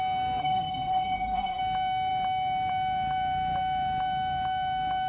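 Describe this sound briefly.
Two railway level-crossing alarms sounding together, one a loud, unbroken ringing tone over a fast, regular pulse, while an electric commuter train rumbles past.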